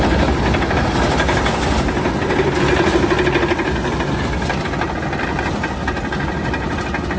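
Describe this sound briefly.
1997 Cat D5M XL crawler dozer travelling: its diesel engine runs with a steady rattling clatter from the steel tracks.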